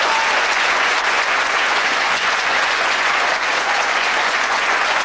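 Studio audience applauding steadily, in congratulation of an honour just announced.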